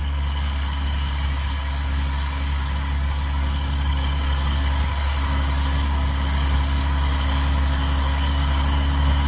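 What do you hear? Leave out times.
Doppstadt Trac 160 tractor's diesel engine running steadily under load while pulling a disc harrow through stubble. It grows steadily louder as the tractor comes close.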